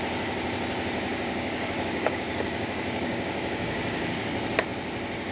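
An engine idling steadily, with two light clicks as a plastic fuse holder is handled.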